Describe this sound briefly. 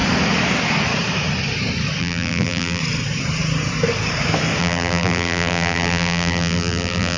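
Steady street traffic: motorcycles and cars running past, with a low engine hum throughout.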